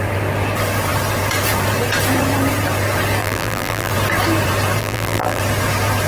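Wooden spatula stirring pork liver in sauce in a non-stick wok, with a faint sizzle over a steady low hum, broken by four sharp clicks against the pan.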